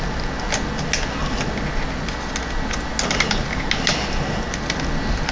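Scattered light plastic clicks and taps as a pen pries at the snap-in plastic cover strip above a Lenovo S12 laptop's keyboard, working its clips loose. The clicks come in a quick cluster a little past the middle.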